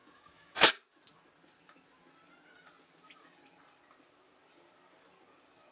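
A single sharp shot from a suppressor-fitted Caçadora PCP air pistol about half a second in, dying away quickly.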